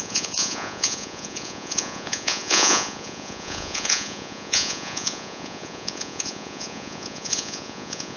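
Scissors snipping through a thick wad of folded paper: a string of sharp clicks and snips with paper handling, and one louder, longer scrape about two and a half seconds in.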